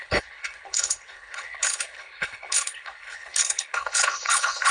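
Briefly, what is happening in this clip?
Hand ratchet clicking in runs as bolts on a rusty engine's exhaust-manifold heat shield are worked loose.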